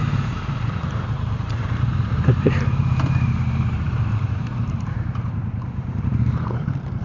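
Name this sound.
motorcycle engine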